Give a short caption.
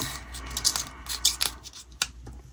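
Paper stickers being peeled up and pressed down on planner pages by hand: faint, irregular paper rustling and scratching with small clicks and taps.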